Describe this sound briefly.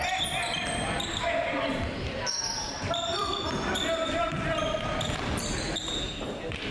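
Basketball being dribbled on a gym floor, with short high sneaker squeaks and players' voices, echoing in a large gym.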